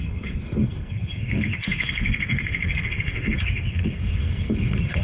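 Bird trill: a rapid run of repeated notes, about nine a second, lasting about two seconds, over a steady high-pitched buzz and a low rumble, with a few sharp clicks.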